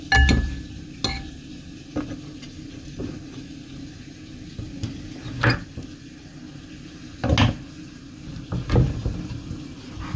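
Knife cutting through oven-roasted pork belly with crisp crackling skin on a cutting board: scattered sharp knocks and crunches, the loudest about five and a half seconds in. A short ringing clink comes near the start.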